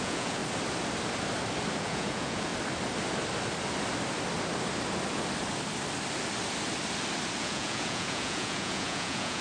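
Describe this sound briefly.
Steady rushing of whitewater cascading and falling through a narrow rock canyon, an unbroken wash of water noise.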